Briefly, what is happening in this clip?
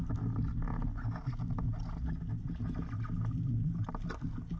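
Underwater sound of a speargun firing.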